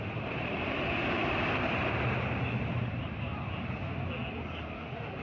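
Wildcat wooden roller coaster train running along its track, swelling to a peak about one and a half seconds in and then easing off, with the voices of people walking by.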